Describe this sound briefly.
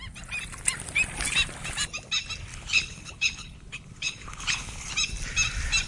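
Black-winged stilts calling.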